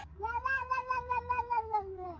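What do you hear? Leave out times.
A cat yowling.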